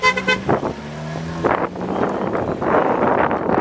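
A vintage sports car sounds a short horn toot right at the start while its engine runs at low revs close by. Over the last two seconds the engine noise grows louder as the car pulls away.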